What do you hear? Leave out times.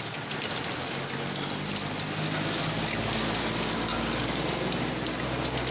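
Battered food deep-frying in a large pot of hot oil, hissing and crackling steadily.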